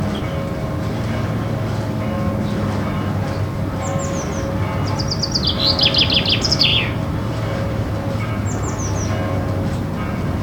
burg/wupper, steinweg: sesselbahn - the city, the country & me: under a supporting tower of a chairlift
rope of chairlift passes over the sheaves, church bells, singing bird
the city, the country & me: may 6, 2011
Solingen, Germany